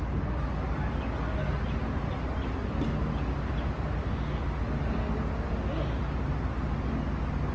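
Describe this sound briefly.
Steady low outdoor background rumble with a faint hum, and a few faint, short, high chirps scattered through the first two-thirds.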